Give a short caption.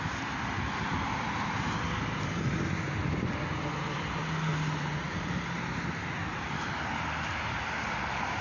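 Steady hiss and rumble of distant road traffic.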